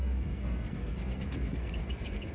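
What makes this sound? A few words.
engine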